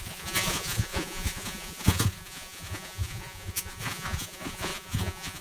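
Irregular scuffs, knocks and scrapes of movement over loose stones and rock, with a low rumbling handling noise underneath.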